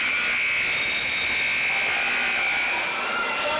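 Gym scoreboard buzzer sounding one steady high tone for about three seconds over crowd noise, signalling the end of a wrestling period.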